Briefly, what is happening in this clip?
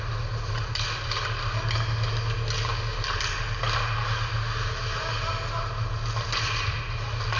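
Hockey play.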